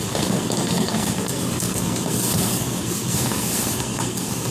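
Plastic shrink wrap being peeled and torn off a cardboard box, crinkling with scattered sharp crackles and one louder snap about halfway, over a steady low hum.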